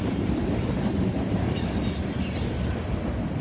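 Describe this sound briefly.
Freight train tank cars rolling past at speed: a steady rumble of steel wheels on rail, with a clickety-clack as the wheels cross the rail joints.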